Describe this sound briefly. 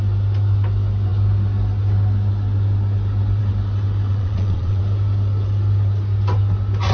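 LG Twin Mini washing machine running with a steady low hum while it drains, pumping its water out through the drain hose into the boat's bilge. A few light knocks are heard over the hum.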